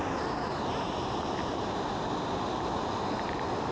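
Steady roar of a waterfall, an even rushing of falling water.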